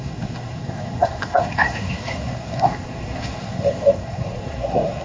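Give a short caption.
Puppies whimpering and yipping in short, high squeaks.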